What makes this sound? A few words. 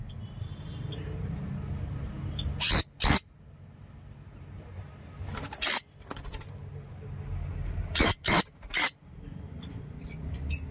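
parrot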